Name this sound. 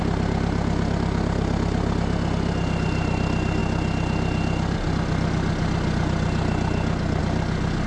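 tractor engine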